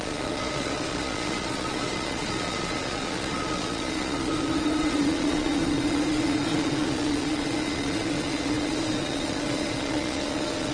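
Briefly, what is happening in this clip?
Laguna SmartShop 1 CNC router running: the spindle gives a steady whine over the loud, even rush of the vacuum hold-down pumps while the gantry moves the spindle across the empty table.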